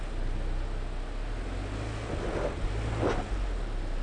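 Subaru Crosstrek Sport's 2.5-litre flat-four engine running at low revs as the car crawls over rough dirt, heard faintly and steadily from outside the car, with two short faint swells in the second half.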